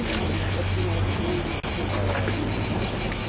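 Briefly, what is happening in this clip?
Steady high-pitched chirring of insects, with a fast, even pulse.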